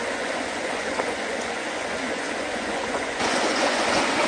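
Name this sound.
running water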